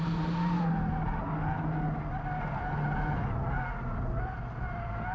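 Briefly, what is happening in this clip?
Subaru WRX's turbocharged flat-four engine heard from inside the cabin under hard driving.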